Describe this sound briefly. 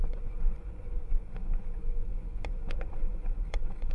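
Wind noise and road rumble from riding a bicycle, picked up by a bike-mounted camera, with irregular sharp knocks and rattles from jolts over the road surface.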